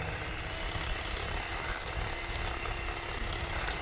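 Electric hand mixer running steadily, its beaters whipping dalgona coffee mixture in a glass bowl: an even whir with a steady motor whine.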